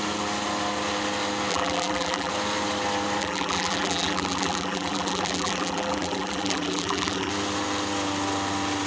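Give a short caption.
Tractor engine running steadily at working speed, driving a fodder chopper that cuts green stalks and blows the chopped fodder out of its spout.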